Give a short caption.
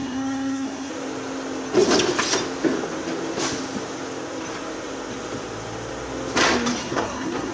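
High-reach Volvo EC750E demolition excavator working a building with its shears: a steady engine and hydraulic hum whose tone comes and goes. Sharp knocks and crashes of breaking and falling debris are scattered through.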